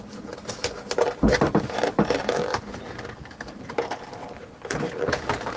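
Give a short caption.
Irregular clicks, taps and rustling from hands working scissors, tape and the plastic fittings of a small vent fan and hose.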